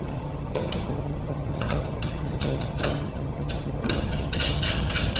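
Scattered light clicks and ticks of hands and a small tool working at the side frame of a DTF printer, coming thicker over the last two seconds.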